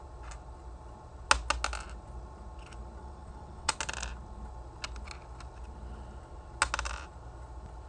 Sound effects > Objects / House appliances
A jack being dropped.